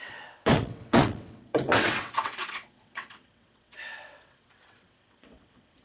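A hammer striking a scratch awl to punch a starter hole through galvanized sheet-metal flashing: two sharp hits about half a second in, then a longer, rougher hit, followed by a fainter, shorter knock a couple of seconds later.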